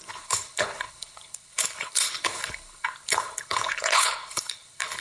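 Freshly activated clear glue slime, still bubbly, squeezed and stirred by hand in a plastic tub: irregular wet squelches and sticky pops, loudest about four seconds in.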